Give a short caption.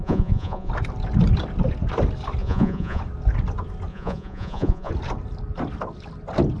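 Small waves lapping and slapping irregularly against the side of a fishing boat, with wind on the microphone.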